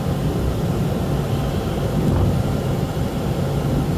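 Steady mechanical background hum with an even hiss and no distinct events.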